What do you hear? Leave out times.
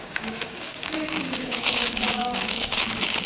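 Instant-noodle seasoning sachet crinkling as it is shaken and squeezed to empty masala powder over the noodles.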